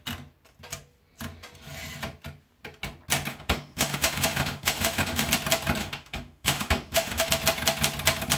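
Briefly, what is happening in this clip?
Neckermann Brillant Junior portable manual typewriter being typed on: quick runs of keystroke clacks broken by short pauses.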